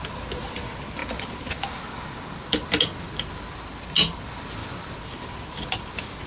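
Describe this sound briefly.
Small screw and thin precision screwdriver clicking and tapping against a carbon-fibre quadcopter frame and its plastic tensioner part while the screw is fitted and turned in. Irregular light clicks.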